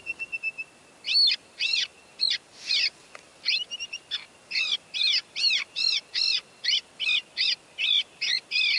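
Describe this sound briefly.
Predator call playing a distress cry.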